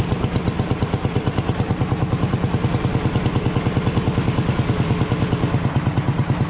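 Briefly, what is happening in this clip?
Ursus C45 tractor's single-cylinder two-stroke hot-bulb engine running steadily while the tractor drives, its exhaust beat an even, rapid pulse.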